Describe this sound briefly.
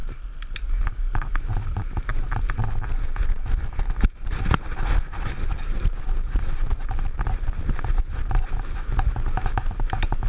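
Low rumble and irregular knocks and rattles of a harness-mounted action camera jostled as the dog walks, with wind buffeting the microphone.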